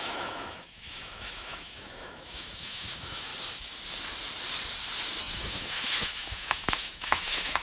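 Air hissing out of a punctured truck tire around the plug insertion tool in the reamed nail hole, the plug not yet pushed in far enough to seal. A brief high whistle comes past the middle, and the hiss cuts off suddenly near the end.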